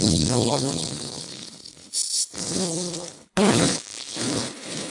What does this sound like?
Zoom H1n fart